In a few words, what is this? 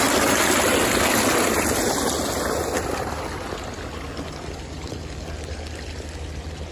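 drain water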